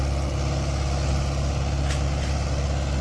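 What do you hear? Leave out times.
Mahindra 575 XP Plus tractor's four-cylinder diesel engine running steadily under load while it pulls a tine cultivator. The engine is warmed to working temperature and its note is hard.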